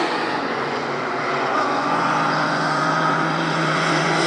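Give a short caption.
Car engines accelerating through a bend of a race circuit.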